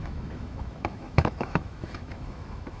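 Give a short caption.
Camera handling noise.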